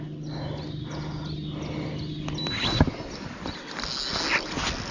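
Spinning reel's drag buzzing steadily for a couple of seconds as a large wels catfish takes line, then stopping, followed by a sharp knock.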